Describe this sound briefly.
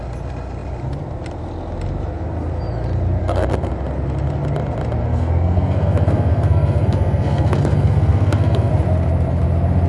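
Detroit Diesel Series 60 inline-six of an MCI D4000 coach, heard from the rear seats: running steadily.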